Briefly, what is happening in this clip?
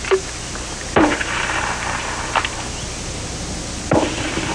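M203 40 mm grenade launchers firing training rounds: a few sharp, dull pops.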